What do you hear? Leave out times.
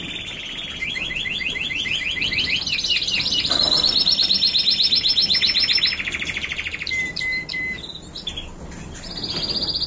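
Timbrado Español canaries singing.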